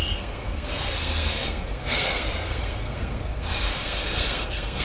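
A man breathing slowly and deeply through his nose, long soft in- and out-breaths of a second or more each, during a diaphragmatic (belly) breathing exercise.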